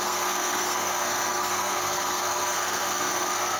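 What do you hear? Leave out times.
Countertop blender grinding chunks of fresh coconut meat into grated coconut. It is switched on and off in a run of short bursts.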